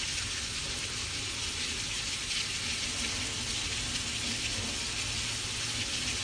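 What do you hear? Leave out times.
Simulated thunderstorm: a steady rain-like hiss over a low, continuous thunder rumble.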